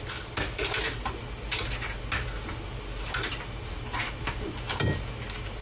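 Scattered light taps and knocks of kitchen work on a cutting board, irregular rather than a steady chopping rhythm, with two louder knocks near the end, over a low steady hum.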